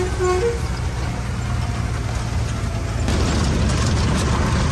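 Truck engine running steadily on the road. A few short pitched toots sound in the first second, and from about three seconds in a louder rushing road noise rises over the engine.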